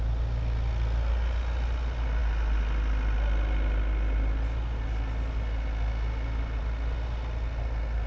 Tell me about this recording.
working excavator in the distance as cars pass by